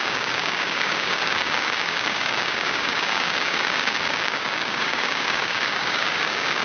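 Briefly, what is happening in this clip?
Rain.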